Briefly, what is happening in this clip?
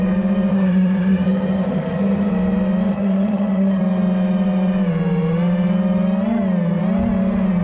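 Eachine Wizard X220 FPV quadcopter's brushless motors whining: a steady buzzing tone whose pitch wavers up and down slightly with the throttle.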